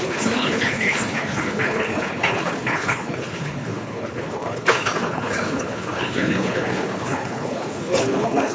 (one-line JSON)
{"title": "Paris, France - The restaurants street", "date": "2019-01-02 17:00:00", "description": "Traveling through Paris, we made a walk into the Huchette street. It's full of tourists. Every restaurant is a tourist trap. Trafic noise into the rue Saint-Jacques, tourists talking into the rue de la Huchette, some scammers saying they are the best restaurant and at the end, trafic noise of the Boulevard Saint-Michel.", "latitude": "48.85", "longitude": "2.35", "altitude": "35", "timezone": "GMT+1"}